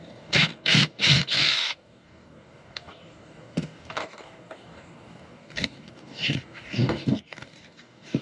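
Cordless drill-driver running in about four short bursts as it backs a mounting screw out of an RV shore-power inlet. These are followed by scattered light clicks and knocks of plastic parts being handled.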